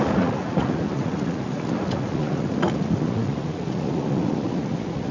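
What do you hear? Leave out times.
Steady rain with a low rumble and a couple of sharp taps.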